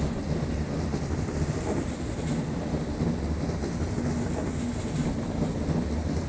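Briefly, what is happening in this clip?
Ouigo double-deck high-speed train sounding its horn: a brief note.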